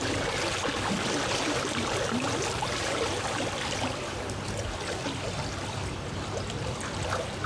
Soundscapes > Nature
Ambisonics Field Recording converted to B-Format. Information about Microphone and Recording Location in the title.